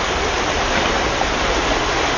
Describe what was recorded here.
Bernardinai garden, standing at river...